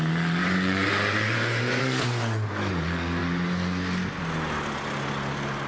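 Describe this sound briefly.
Road traffic at a level crossing just after the barriers lift.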